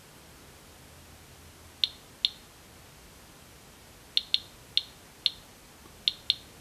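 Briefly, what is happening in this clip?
Radiation Alert Inspector EXP Geiger counter clicking with its audio on, about a dozen sharp clicks at irregular intervals, some in quick pairs, each one a detected radiation count as the probe sits on a granite tile.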